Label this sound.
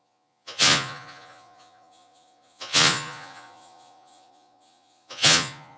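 treadle hammer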